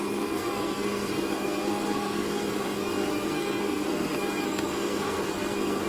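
Electric mixer grinder running loudly and steadily, puréeing ripe peeled mangoes into a smooth paste in its steel jar. It cuts off abruptly right at the end.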